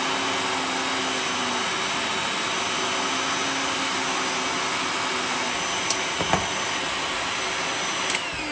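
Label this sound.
vacuum cleaner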